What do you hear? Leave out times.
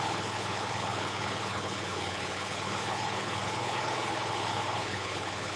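The Loncin engine of a homemade skid steer runs steadily at raised speed, driving the hydraulics.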